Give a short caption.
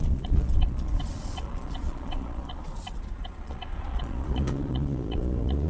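Car cabin sound.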